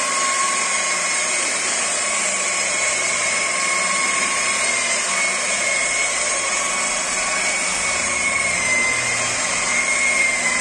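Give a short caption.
Electric rotary polisher with a foam pad running against a car's painted door panel: a steady high whine whose pitch wavers slightly now and then.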